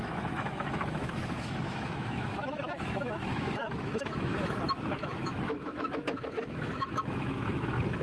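Motorised concrete mixer with a lift hopper running steadily and loud, with a few sharp knocks in the second half.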